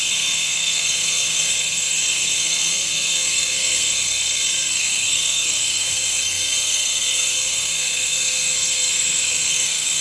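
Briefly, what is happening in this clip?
Skywriter UFO, a small coaxial toy helicopter, hovering: its electric motors and twin contra-rotating rotors make a steady high-pitched whine.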